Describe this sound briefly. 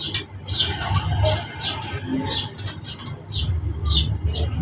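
A small bird calling over and over in the background.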